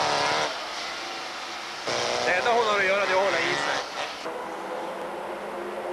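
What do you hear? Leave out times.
Volkswagen Beetle rally car's engine revving hard as the car slides through snow.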